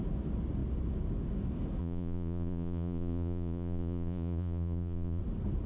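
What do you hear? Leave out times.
Steady low rumble of a car driving at highway speed: tyre and engine noise.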